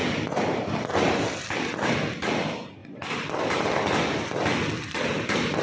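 Multi-shot 'sky shot' firework cake firing from the ground: a rapid run of launch thumps, several a second, over a steady hiss of spraying sparks, with a short break about two and a half seconds in.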